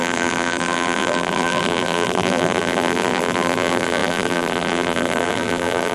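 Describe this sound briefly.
Distant voices over a steady outdoor background noise, with no sudden sounds.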